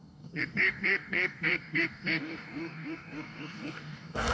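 A run of about eleven mallard quacks, about three a second: the first six loud, the rest trailing off softer. Near the end a sudden loud rustle cuts in.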